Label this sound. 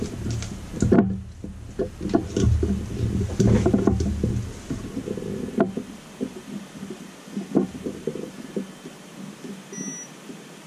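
multimeter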